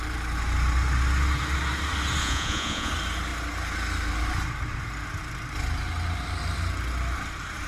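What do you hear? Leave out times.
Indoor go-kart engine running on track, its pitch rising and falling again and again as the driver throttles through the corners, over a heavy low rumble.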